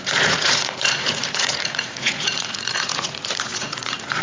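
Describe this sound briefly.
Silicone spatula folding dark chocolate couverture discs into sticky cookie dough in a glass bowl.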